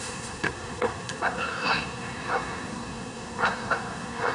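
Geese honking overhead in short calls that start about one and a half seconds in and repeat every half second to a second. Before them come two sharp knocks, the louder one about a second in.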